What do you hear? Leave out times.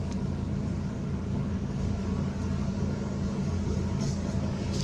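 A steady low mechanical hum, like a running engine.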